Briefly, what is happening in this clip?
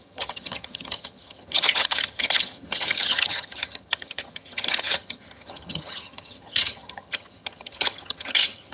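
Foil trading-card pack wrapper crinkling and tearing as it is ripped open and handled.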